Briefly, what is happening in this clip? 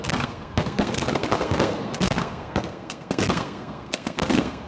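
Fireworks display.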